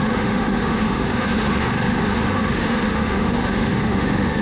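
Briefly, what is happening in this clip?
Eurocopter AS365 Dauphin helicopter running on the ground, its twin turbine engines and rotor turning steadily with a constant high turbine whine.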